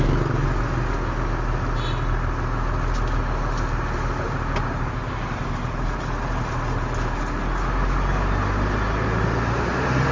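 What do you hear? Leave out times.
Truck engine running steadily, heard while riding on the truck, its engine note shifting up and down a few times as it changes speed, over a haze of road noise.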